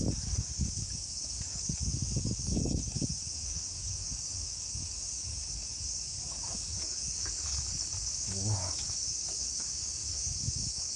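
A steady, high-pitched chorus of insects buzzing without a break. In the first three seconds, low thumps and rustles come from handling the moving phone and rod.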